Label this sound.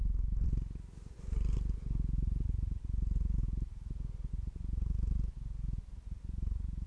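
cat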